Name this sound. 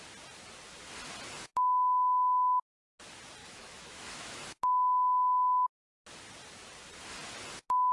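TV test tone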